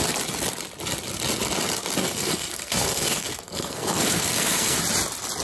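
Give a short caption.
Thin clear plastic packaging bag crinkling and crackling as it is handled and pulled open to take out a fleece jacket, with sharp crackles now and then.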